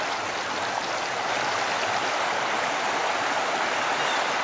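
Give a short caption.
A stream running steadily.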